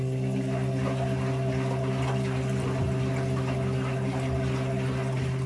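Candy front-loading washing machine running a component check in its diagnostic test mode: a steady low electrical hum, with water running in the drum.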